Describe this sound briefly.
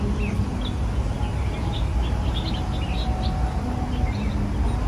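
Small birds chirping in many short, high calls scattered throughout, over a steady low background rumble.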